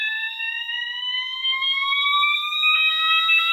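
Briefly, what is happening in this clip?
Fire alarm system's notification appliances sounding after a manual pull station is activated.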